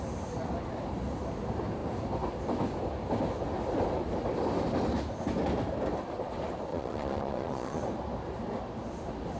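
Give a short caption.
WAP-4 electric locomotive's horn sounding from ahead of the train.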